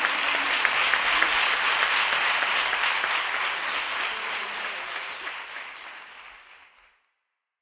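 Theatre audience applauding, a dense patter of many hands clapping, fading out over the last few seconds until it is gone.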